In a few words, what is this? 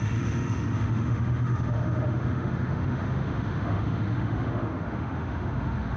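vehicle engine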